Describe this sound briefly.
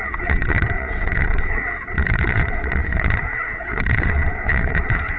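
Water rushing past the bow of a racing rowing shell under way, with wind buffeting the microphone.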